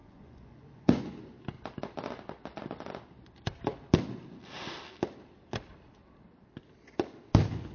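Aerial fireworks display: a loud shell burst a little under a second in sets off a quick run of sharp crackling reports. More loud bangs follow around the middle and again near the end, with a short hiss between them.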